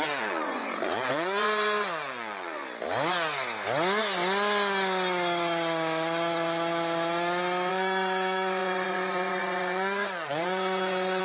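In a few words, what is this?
chainsaw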